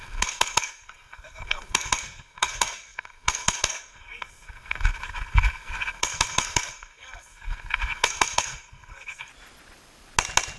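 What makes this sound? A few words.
rifle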